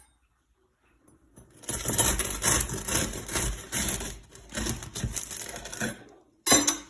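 Serrated bread knife sawing through the crisp crust of a sourdough loaf: a rough crunching rasp with each stroke, about two strokes a second, starting about one and a half seconds in. One short sharp crunch follows near the end.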